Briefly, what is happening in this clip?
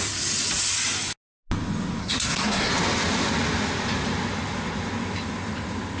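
Metal baking trays and pans clanking and knocking against a bakery rack oven and its door, over the oven's steady hum.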